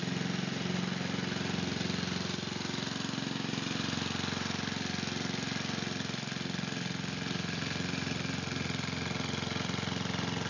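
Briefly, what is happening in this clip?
1960s Goodall push mower's 3-horsepower Briggs & Stratton four-stroke engine running at a steady speed while cutting grass, swelling and easing slightly as the mower is pushed back and forth.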